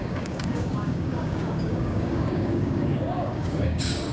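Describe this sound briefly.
Indistinct chatter of people in a ride station over a steady low background rumble, with a few sharp clicks.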